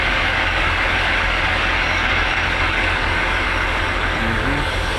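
Diesel semi-truck engines idling: a steady low rumble under an even hiss.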